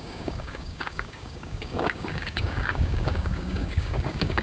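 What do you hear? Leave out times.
Scattered light knocks, bumps and rustles of a person shifting across onto a wheelchair-lift transfer seat, over a low, uneven rumble.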